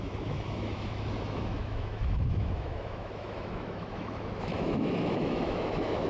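Small surf waves washing up on a sandy beach, with wind buffeting the microphone; the wash of water swells louder about four and a half seconds in.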